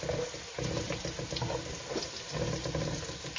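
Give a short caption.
Whole spices and golden-browned onions frying in hot oil in a cooking pot, sizzling steadily.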